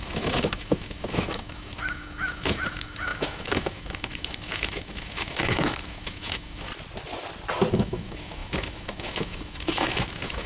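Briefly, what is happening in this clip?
Plastic wrapping and cardboard packing crinkling and rustling as they are handled, with irregular knocks and scuffs.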